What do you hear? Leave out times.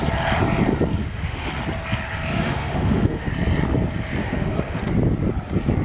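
Softex V-24 light propeller aircraft flying low past and climbing away, its engine and propeller drone steady.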